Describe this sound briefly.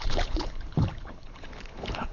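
Irregular knocks and splashing aboard a fishing kayak as a freshly caught speckled trout is landed and handled.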